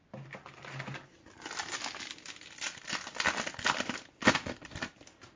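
Foil wrapper of a Match Attax trading-card booster pack crinkling and tearing as it is handled and opened, a dense run of crackles.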